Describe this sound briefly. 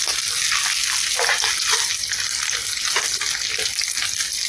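Hot oil sizzling and crackling in a frying pan as pieces of vegetarian mock mackerel fry.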